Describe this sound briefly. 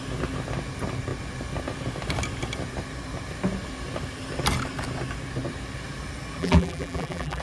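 Eggplants being set into a perforated stainless-steel steamer basket: scattered light knocks and clicks against the metal.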